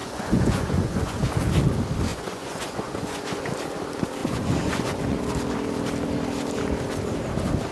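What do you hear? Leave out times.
Footsteps on a sandy path with traffic noise from a busy main road in the background.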